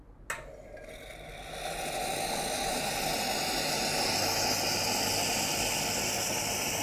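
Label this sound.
steam wand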